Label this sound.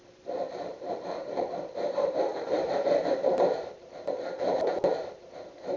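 hand plane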